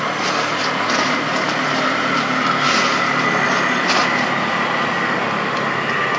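Steady outdoor background noise with a faint high whine and a few light clicks, like distant road traffic.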